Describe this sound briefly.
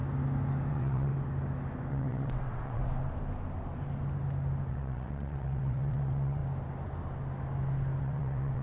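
Open-water ambience of wind and water around the wader, under a steady low hum that drops out briefly a few times.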